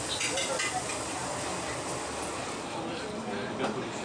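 Wok stir-frying: a steady sizzle with three sharp metal clinks about half a second in. The high hiss falls away near the end.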